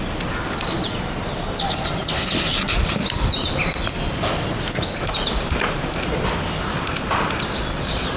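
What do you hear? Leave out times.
Small birds chirping in the background.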